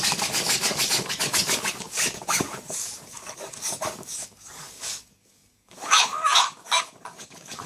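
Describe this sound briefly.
French bulldog digging and scratching at the nylon seat of a folding camping chair, its claws rasping the fabric in rapid strokes, with the dog's own noises mixed in. The scratching comes in long bouts that stop abruptly a few times.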